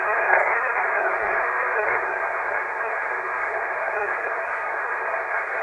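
Amateur HF transceiver's speaker giving a steady hiss of band noise on the 20-metre band at 14.295 MHz, narrowed by the single-sideband receive filter, with no station heard: the receiver is open and waiting for a reply that does not come.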